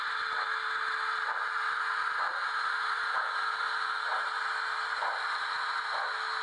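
Märklin T 18 gauge 1 model steam locomotive running slowly with its ESU sound decoder and fan-driven smoke generators working: a steady hiss and whir over a steady hum, with faint soft beats about once a second.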